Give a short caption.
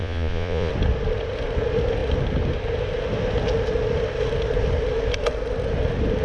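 Riding a Brompton folding bicycle on city roads: a steady low rumble of tyres on the road with a constant hum over it, broken by a few sharp clicks.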